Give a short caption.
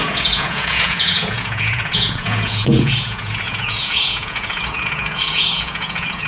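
Birds chirping and calling in quick, repeated short notes.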